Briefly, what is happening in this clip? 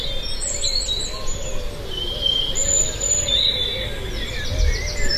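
Songbirds singing in the trees: many short, high trilling phrases, one after another, over a low steady background rumble.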